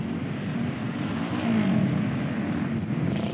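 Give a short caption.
Motorcycle engines running and revving as road traffic moves off across the railway tracks just after a train has passed.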